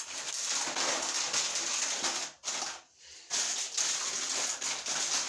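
Plastic packaging and a shopping bag crinkling and rustling as groceries are handled, a dense crackle broken by two short pauses about halfway through.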